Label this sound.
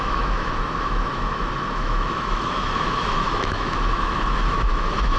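river rapids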